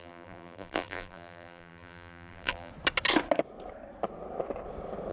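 Skateboard clacks: a few sharp knocks of the board hitting the ground, with a quick cluster of them about three seconds in. After that the wheels roll with a steady rumble that grows louder toward the end.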